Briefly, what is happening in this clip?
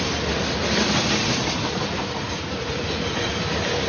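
Freight train tank cars rolling past, their wheels clicking over rail joints, with a steady whining tone running underneath.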